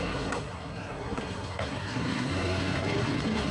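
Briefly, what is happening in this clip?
Passenger coaches and a caboose rolling slowly past, their wheels giving irregular clicks and knocks over the rail joints above a steady rumble.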